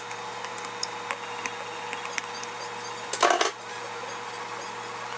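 Metal potato masher pressing and tapping soft cooked food on a silicone baby plate: scattered small clicks, with one louder clunk about three seconds in, over a faint steady hum.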